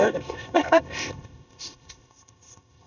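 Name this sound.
car interior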